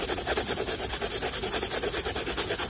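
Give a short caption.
Prismacolor Premier Parma Violet coloured pencil shading on paper.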